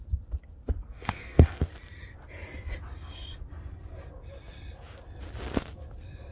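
Handling noise from a phone being moved and propped up on a carpeted floor: scattered knocks and thumps, loudest about one and a half seconds in, with a sharp click near the end and rustling of movement in between.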